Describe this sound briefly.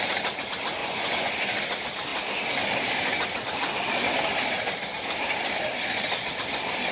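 CFR class EA electric locomotive approaching with a passenger train and sounding its horn in two long multi-tone blasts.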